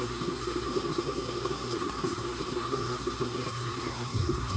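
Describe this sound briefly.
A water tap running steadily into a sink, with a few faint clicks on top.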